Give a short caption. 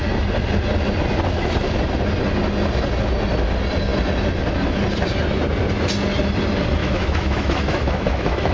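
Freight train of autorack cars rolling past close by: steady rumble of steel wheels on the rails, with faint high wheel squeals now and then.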